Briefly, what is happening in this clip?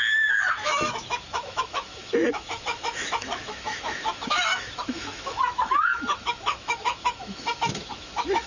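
Chickens clucking continuously.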